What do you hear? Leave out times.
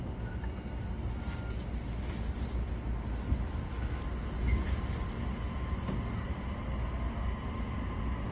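E531-series electric train's traction motors and inverter starting it from a stop and accelerating, heard from inside a motor car.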